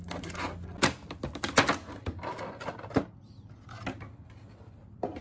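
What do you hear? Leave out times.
Clear plastic blister tray and plastic bag being handled as a figure is pried out of its packaging: irregular crinkling with sharp clicks and snaps of the stiff plastic.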